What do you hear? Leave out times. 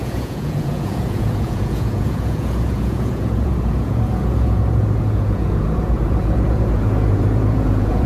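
Cargo barge's diesel engine running hard as the barge accelerates past through the sluice gate, with water churning along its hull.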